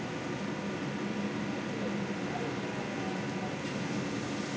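Steady roar and hum of a commercial wok station: the gas wok burner and kitchen exhaust running without a break.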